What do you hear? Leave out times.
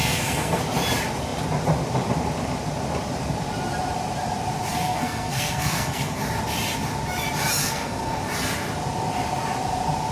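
Siemens C651 metro train heard from inside the car while running at speed: a steady rumble of wheels on rail with a faint motor whine.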